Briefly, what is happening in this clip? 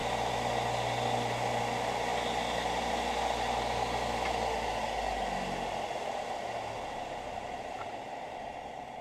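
Belt grinder grinding a steel blade made from an old scythe blade.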